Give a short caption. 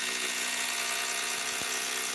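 SKIL PWR CORE 20 cordless impact driver running continuously under load, driving a long structural wood screw down into a wooden block.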